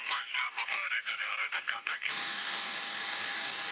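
A thin, radio-quality voice for the first two seconds, with the background cut away while it transmits. Then the steady flight-deck noise of the climbing Boeing E-3 Sentry returns: an even rush of air and engines with a fixed hum tone running through it.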